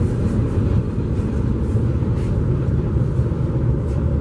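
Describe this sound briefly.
Mercedes-Benz Conecto G articulated city bus heard from inside the cabin, its engine running steadily at a standstill.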